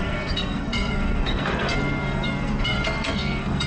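Level-crossing warning bell of an AŽD 71 crossing signal, a classic bell ringing steadily to warn of an approaching train, with scattered sharp clicks and a low steady hum underneath.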